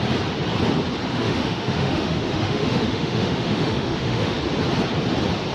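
A river in flash flood after heavy rain, its muddy torrent rushing with a loud, steady noise.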